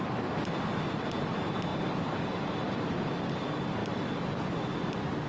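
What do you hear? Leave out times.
City traffic noise.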